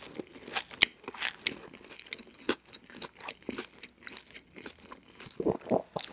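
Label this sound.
chewing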